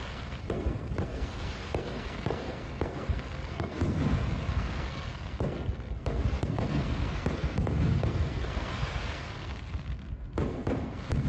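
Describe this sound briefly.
Aerial fireworks display: a rapid, irregular string of sharp bangs from bursting shells, with a continuous crackle and rumble between them.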